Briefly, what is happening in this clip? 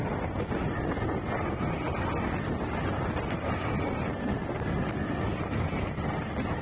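Steady traffic and road noise while moving along a city road, with wind rushing over the microphone.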